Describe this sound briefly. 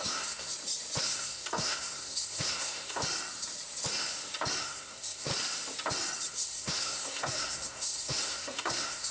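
Standing DR class 65.10 steam tank locomotive with its steam-driven air pump working.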